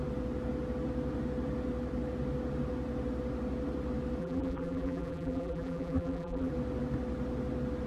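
Steady background hum with one constant mid-pitched tone.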